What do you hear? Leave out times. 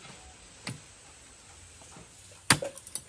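Meat cleaver chopping through a whole raw chicken on a round wooden chopping block: a lighter knock first.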